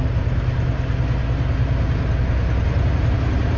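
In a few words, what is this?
motorhome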